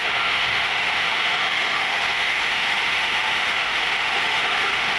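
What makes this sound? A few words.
band saw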